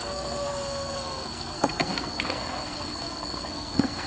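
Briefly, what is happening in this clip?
Pond-side ambience.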